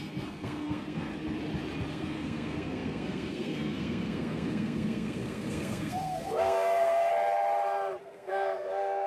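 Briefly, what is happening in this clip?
Heritage train passing.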